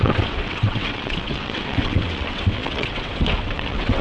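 Steady rain falling on a wet wooden deck, with scattered close drops ticking and a few soft thumps.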